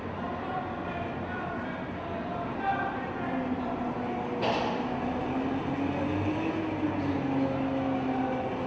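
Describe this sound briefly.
AAV-7A1 amphibious assault vehicle's diesel engine running, with its steel tracks clattering as it pivots on a steel deck. The engine note rises and falls with the throttle.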